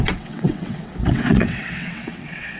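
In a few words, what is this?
wooden boat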